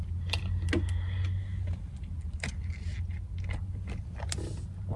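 Sharp clicks and knocks of a plastic cup of iced drink being handled and sipped from. A steady low hum fills the car cabin underneath.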